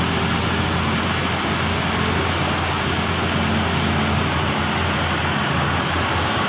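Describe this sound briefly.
Steady city traffic noise with a constant low engine hum and no sudden events.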